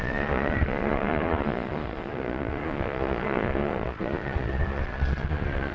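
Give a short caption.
Boeing 767 jet engines running as the airliner rolls along the runway, under heavy gusty wind noise on the microphone.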